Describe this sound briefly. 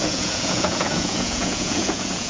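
A small 2 ft gauge steam locomotive working past with a train of passenger coaches: steam hissing from the engine, and the wheels clicking over the track as the coaches roll by.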